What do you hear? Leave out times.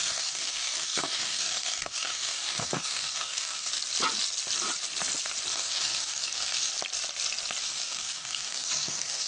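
Breaded fish pieces frying in hot oil in an aluminium frying pan: a steady sizzle, with occasional clicks and scrapes of a fork turning the pieces.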